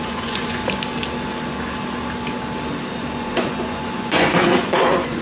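Metal tongs clicking lightly against a Gourmia air fryer's basket over a faint steady hum, then two louder scraping knocks a little past the middle as the basket is pushed back into the fryer.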